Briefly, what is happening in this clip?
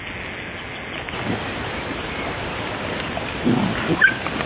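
Young dogs play-fighting.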